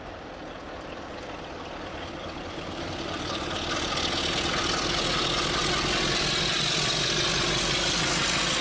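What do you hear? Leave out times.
British Rail Class 33 'Crompton' diesel-electric locomotive, with its Sulzer eight-cylinder engine, approaching and running past with a freight train.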